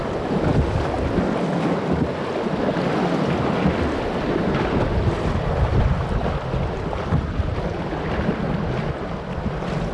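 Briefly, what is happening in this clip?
River rapids rushing around a canoe's bow: a steady hiss of churning whitewater, with wind rumbling on the microphone at times and a few brief sharp splashes.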